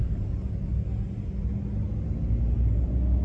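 Car cabin noise while driving in city traffic: a steady low rumble of engine and tyres with a constant hum. A faint whine rises slowly near the end.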